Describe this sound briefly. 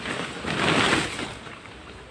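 Plastic sheeting of a low seedling tunnel rustling and crinkling on and off as it is pulled back by hand.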